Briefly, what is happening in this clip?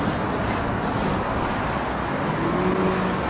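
Road traffic.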